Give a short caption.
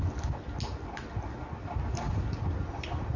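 A person eating with her fingers close to the microphone: chewing, with many short wet clicks and smacks as she sucks curry off her fingers.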